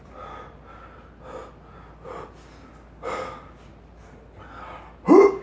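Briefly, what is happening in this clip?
A man breathing hard and grunting while deadlifting a heavy hexagonal bar.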